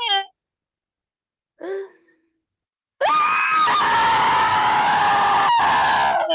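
A woman screaming to release rage in a scream-therapy session. The tail of one scream falls away at the start, a short cry comes about two seconds in, then one long, loud scream runs from about three seconds in, sliding slowly down in pitch before it breaks off near the end. It is heard over a video call, which drops to dead silence between the cries.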